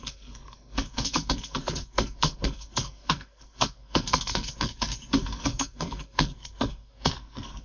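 Typing on a computer keyboard: quick, irregular keystrokes in runs, with a few short pauses between them.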